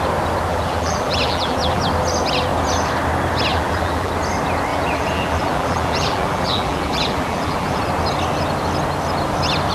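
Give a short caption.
Many small birds chirping over a steady outdoor background hum.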